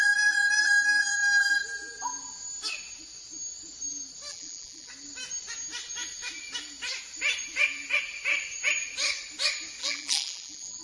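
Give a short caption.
Birds-of-paradise calling.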